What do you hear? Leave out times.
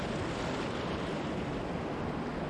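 Shallow sea surf washing steadily at the shoreline, with wind rushing over the microphone.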